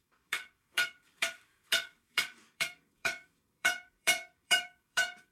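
Hand hammer striking hot steel on an anvil, about a dozen ringing blows at roughly two a second with a short pause midway: the smith is truing the legs of a forged split-bar trivet.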